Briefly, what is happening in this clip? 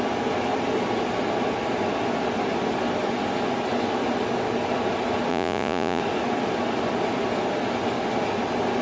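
Steady background noise: an even hiss and hum with a few faint steady tones that do not change.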